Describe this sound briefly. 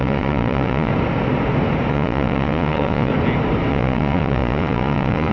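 Five-segment solid rocket booster for NASA's Space Launch System in a horizontal static test firing: a steady, dense noise from deep rumble up to hiss, holding an even level with no letup.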